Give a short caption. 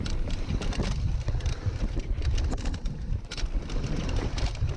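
Mountain bike running fast down a dirt trail strewn with loose stones: the tyres crunching over the ground and the bike rattling and knocking over bumps, over a steady low rumble.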